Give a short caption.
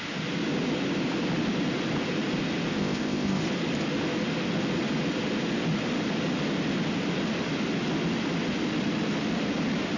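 Oil well blowout: a loud, steady rushing roar of gas and oil spraying up out of the wellhead.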